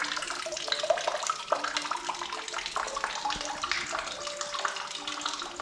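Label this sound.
running water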